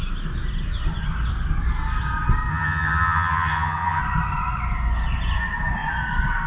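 A distant group of coyotes howling, several wavering voices overlapping, starting about a second in. Under them runs a steady high drone of insects.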